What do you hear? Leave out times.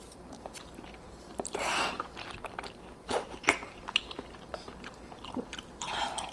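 Close-miked mukbang eating of spicy instant ramen noodles and broth: wet chewing with many small mouth clicks, broken by a handful of louder short slurps of noodles and broth off a spoon.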